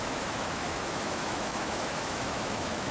Innstraße, Innsbruck, Österreich - Blitz&Donner im Waltherpark
Gewitter, Starkregen, vogelweide, waltherpark, st. Nikolaus, mariahilf, innsbruck, stadtpotentiale 2017, bird lab, mapping waltherpark realities, kulturverein vogelweide
Innsbruck, Austria, 6 June 2017, 16:56